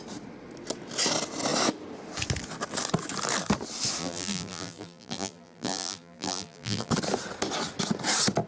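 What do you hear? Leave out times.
Cardboard case and the wrapped card boxes inside being handled: irregular scraping and rubbing of cardboard, with sharp knocks and clicks as boxes are pulled out and set down on the table.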